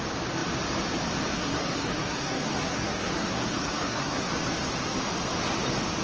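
Steady noise of kitchen ventilation, an extractor or air-handling fan running, with no distinct events.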